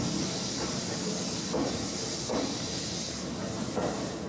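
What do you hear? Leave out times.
Tobu 8000 series electric train cars rolling past.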